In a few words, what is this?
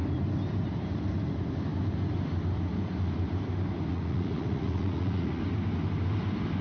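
race cars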